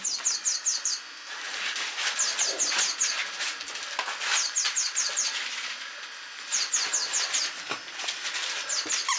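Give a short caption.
Squeaky plush dog toys squeaking again and again as a puppy plays with them.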